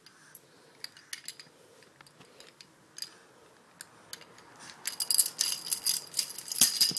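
Scattered light clicks and taps, then a burst of small metallic bells jingling for about two seconds, a little after the middle.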